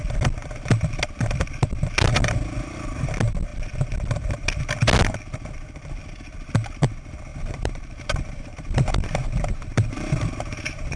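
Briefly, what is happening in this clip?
Off-road dirt bike engine running at low revs on rough rocky singletrack, with frequent knocks and clatter from the bike over rocks and a few sharp hits.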